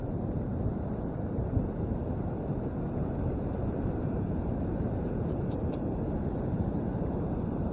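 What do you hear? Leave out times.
Steady low rushing noise of wind on a bicycle handlebar camera's microphone as the bike rides along the beach, mixed with the surf breaking nearby.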